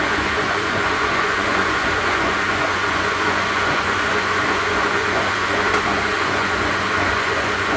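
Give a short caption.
Electric kettle heating water: a steady hiss that slowly grows louder, over a low appliance hum.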